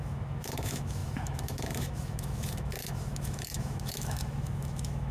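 Duct tape that has gone soft and gummy from exhaust heat being scraped and peeled off a semi-truck's cracked exhaust pipe, in several short rough scraping bursts, over a steady low hum.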